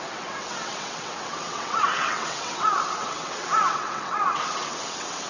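A bird calling four times, short calls about a second apart, each rising then falling in pitch, over a steady background hiss.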